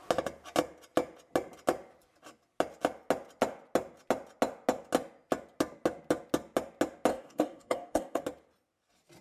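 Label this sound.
hammer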